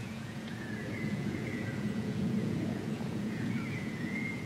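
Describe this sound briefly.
Woodland ambience: a few short whistled bird calls over a steady low background rumble.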